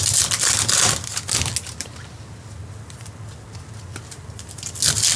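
Foil trading-card pack wrapper being torn open and crinkled in two bursts, one at the start and another about four and a half seconds in.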